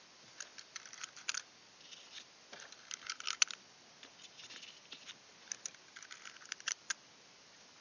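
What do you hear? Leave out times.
9mm cartridges being pressed one at a time into a 1911 pistol magazine.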